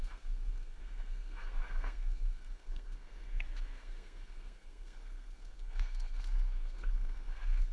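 Mountain bike descending a rocky dirt singletrack, heard from a rider-mounted camera: wind rumbles steadily on the microphone, with scattered rattles and knocks as the bike runs over rocks and roots.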